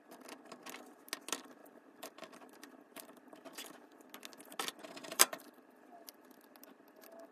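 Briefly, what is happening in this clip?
Paper pieces being handled, slid and pressed by hand onto a cardstock card on a cutting mat: scattered rustles, light taps and small clicks.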